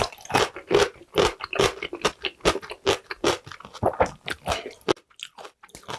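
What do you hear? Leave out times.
A person eating thin wheat noodles in broth: steady wet chewing and crunching in runs.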